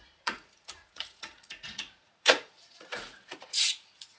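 Ratchet wrench clicking in irregular short strokes while undoing a rear brake caliper's 14 mm guide pin bolt, with one louder metallic clack about halfway through.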